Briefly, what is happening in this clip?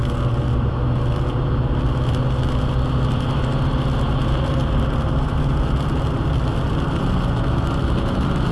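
A car driving at speed on a wet highway, heard from inside the cabin: a steady low drone of engine and tyres on the wet road, with no change throughout.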